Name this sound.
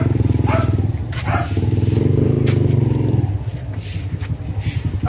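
motorcycle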